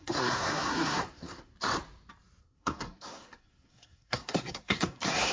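Milwaukee cordless ratchet running in bursts on a step-bracket nut: two runs of about a second at the start, a few short blips, a run of quick clicks and another longer run near the end. The ratchet is set to reverse, so it is backing the fastener off instead of driving it on.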